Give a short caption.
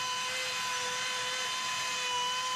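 Makita compact trim router running continuously while routing a bowtie (Dutchman) inlay recess in wood along a template.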